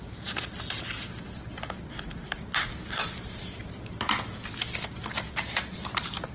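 Small clicks and taps of a marker and paper sticky notes being handled on a desk: a few sharp clicks, two of them close together about two and a half seconds in, over a faint room hum.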